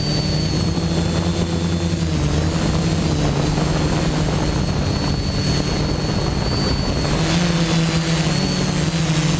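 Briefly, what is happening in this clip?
Quadcopter's electric motors and propellers buzzing steadily, recorded from the onboard camera, the pitch shifting up and down with the throttle.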